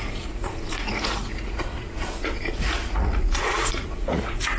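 Close-up chewing of a toasted Subway Italian BMT sub sandwich: soft, wet mouth clicks and smacks, faint and irregular. About three and a half seconds in there is a brief, slightly louder rubbing as a cloth napkin wipes across the mouth.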